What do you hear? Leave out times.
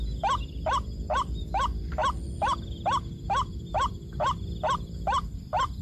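White-breasted waterhen (ruak-ruak) call.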